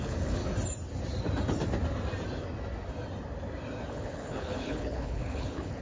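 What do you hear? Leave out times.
Double-stack intermodal freight cars rolling past at speed: a steady rumble and rattle of steel wheels on rail with a few brief high wheel squeals.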